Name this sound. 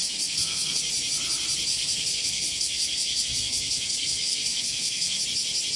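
insects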